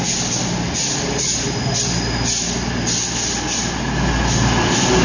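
Class 221 Super Voyager diesel multiple unit pulling in and braking to stop at the platform. A low diesel hum runs under a hissing that swells and fades about twice a second.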